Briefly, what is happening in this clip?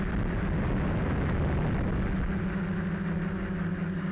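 RC aircraft's motor and propeller running, picked up by the onboard camera.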